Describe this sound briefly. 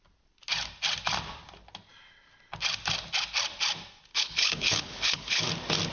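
Cordless impact driver driving screws through the fireplace's metal mounting brackets, in two runs of rapid hammering.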